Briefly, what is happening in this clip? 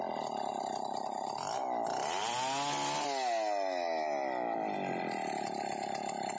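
Chainsaw ripping a log lengthwise into planks, the engine at high revs. Its pitch sags and recovers again and again as the chain bites into the wood, in two spells of repeated dips.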